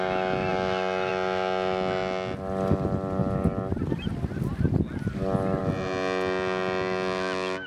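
Cruise ship's horn sounding long, steady blasts: one held blast that cuts off about three and a half seconds in, then a second long blast starting a second and a half later and stopping just before the end.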